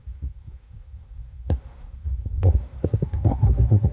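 Handling noise from a handheld microphone: irregular low thumps and bumps with one sharp click in the middle, growing thicker and louder in the last second or so.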